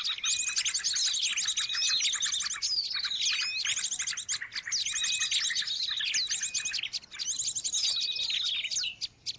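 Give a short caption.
Small-songbird lure call (suara pikat burung kecil).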